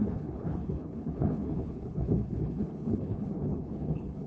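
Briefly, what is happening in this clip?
Thunder rolling over steady rain.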